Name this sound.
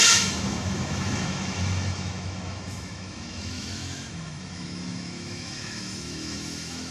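tractor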